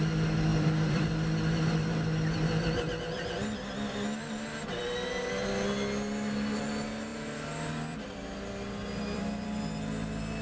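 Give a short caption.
Porsche 911 GT3 R race car's flat-six engine heard from inside the cockpit, accelerating hard through the gears: the pitch climbs and drops sharply at each of several upshifts.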